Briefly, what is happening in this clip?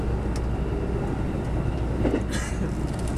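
Running noise of a JR West 221 series electric train heard from inside, just behind the cab: a steady rumble of wheels on rails over a low motor hum. Scattered sharp clicks and knocks.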